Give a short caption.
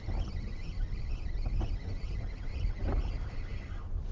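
Wind buffeting the microphone in an open boat: a steady low rumble.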